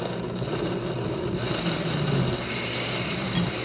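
Countertop electric blender switching on abruptly and running steadily, pureeing raw tomatoes with garlic, onion and salt for a caldo broth.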